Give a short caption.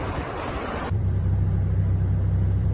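Blustery wind noise on the microphone.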